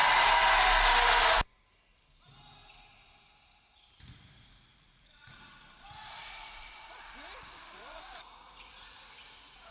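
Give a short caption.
Indoor futsal court sound.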